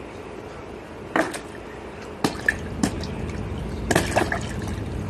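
A child's hands splashing and swishing water in a plastic tub, with a few short splashes and drips from about a second in over a steady background hiss.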